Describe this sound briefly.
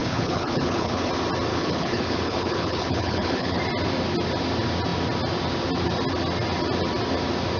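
2013 Hwacheon T2-2T-YSMC multi-axis CNC lathe running with its door closed: a steady hiss over a low hum, with scattered faint clicks.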